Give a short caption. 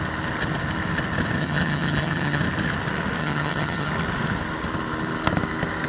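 Flex-wing microlight trike's engine and propeller running steadily in flight.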